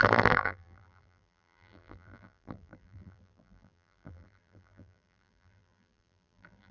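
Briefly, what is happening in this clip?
Footsteps and brush rustling and scraping against a gun-mounted camera while walking through woodland undergrowth.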